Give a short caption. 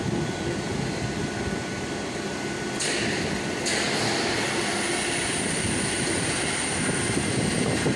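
Steady drone of heavy shipyard machinery with a faint constant whine.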